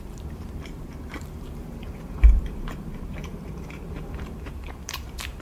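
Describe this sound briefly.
Close-miked chewing of a breaded chicken nugget smothered in cheese sauce and chili.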